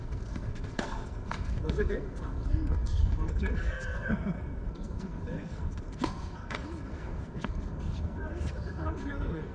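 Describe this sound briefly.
Tennis balls struck by racquets and bouncing on a hard court during a doubles point.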